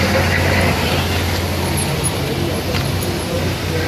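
A vehicle engine running with a steady low hum, mixed with noise.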